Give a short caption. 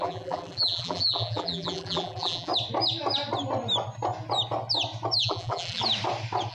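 Newly hatched chicks peeping continuously, many short high peeps falling in pitch and overlapping, over a steady low hum.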